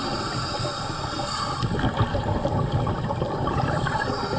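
Steady underwater water noise picked up by a diver's camera, with faint gurgling.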